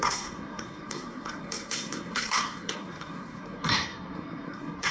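Kitchen scissors snipping through a crab leg's shell: a series of short, sharp cracking clicks at irregular intervals, about nine in all.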